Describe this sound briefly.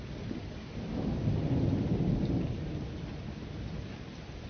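Rolling thunder over steady rain.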